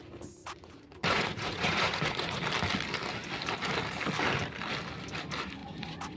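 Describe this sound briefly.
Plastic parcel wrapping and bubble wrap crinkling and crackling as the package is handled and unwrapped by hand.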